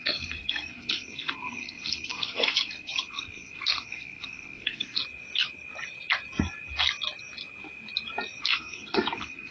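Two people eating rice by hand: irregular sharp clicks and smacks of chewing and mouth noises, several a second at times. A steady high-pitched whine runs underneath.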